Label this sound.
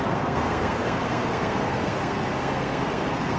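road traffic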